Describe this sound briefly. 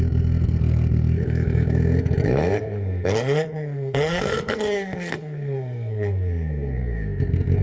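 Mitsubishi Lancer Evolution's turbocharged four-cylinder engine idling steadily with exhaust smoking.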